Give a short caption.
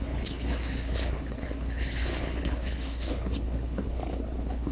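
Ragdoll cat purring steadily close to the microphone while being stroked.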